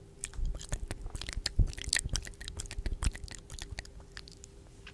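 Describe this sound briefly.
Close-miked ASMR mouth sounds: rapid wet clicks and smacks of lips and tongue, with a few soft low thumps on the microphone.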